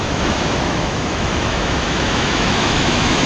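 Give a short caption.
Steady rush of water from a rain-swollen beck and its waterfall.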